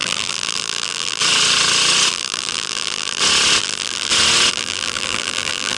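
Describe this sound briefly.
Briggs & Stratton LO206 single-cylinder four-stroke kart engine running under race load, heard from onboard the kart, its revs rising and falling again and again through the corners.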